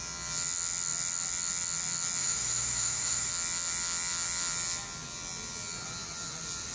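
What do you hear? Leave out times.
Cordless electric hair clipper buzzing steadily as it cuts a man's short hair at the sides and nape.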